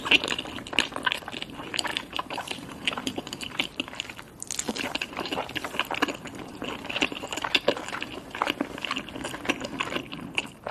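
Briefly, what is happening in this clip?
Close-miked chewing and wet mouth sounds of a person eating soft fries smothered in melted cheese and sauce, with many small sticky clicks and smacks.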